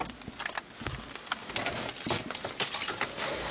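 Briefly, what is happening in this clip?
Car keys jangling and clicking.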